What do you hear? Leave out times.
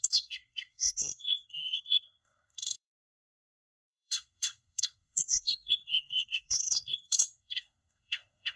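Male hill blue flycatcher (tledekan gunung) singing: bursts of rapid, high whistled notes and trills, sweeping up and down, with sharp clicks between them.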